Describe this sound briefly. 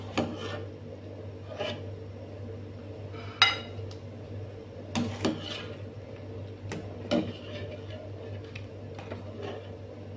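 Metal ladle clinking and scraping against an aluminium cooking pot and a ceramic plate while scooping and stirring boiling rice porridge: a dozen or so scattered knocks.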